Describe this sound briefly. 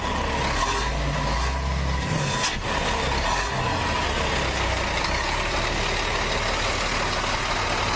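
Ford Ranger pickup driving on a dirt road, heard from inside the cab.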